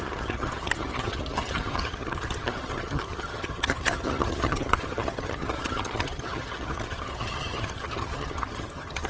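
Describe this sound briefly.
2022 Polygon Syncline C2 carbon hardtail mountain bike rolling over a rough gravel and dirt trail: steady tyre noise with a low rumble and scattered clicks and rattles from the stones and the bike.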